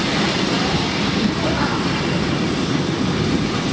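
Historic electric streetcar running along its track, heard from inside the car: a steady rumble of steel wheels on rail.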